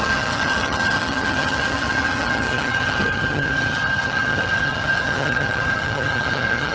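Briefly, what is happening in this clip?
Railroad crossing bell ringing steadily over the low rumble of a CN diesel freight locomotive moving away.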